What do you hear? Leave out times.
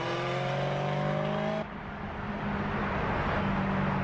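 Car engine accelerating, heard from inside the cabin.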